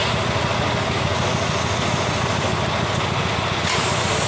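A timber truck's engine running steadily, powering its hydraulic log crane, with two sharp knocks, one just after the start and one near the end.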